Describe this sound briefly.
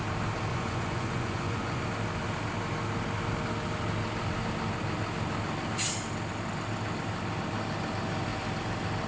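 Tractor engine running steadily while a raised tipping trailer pours sugar beet onto a heap, the beet rattling and tumbling off the back.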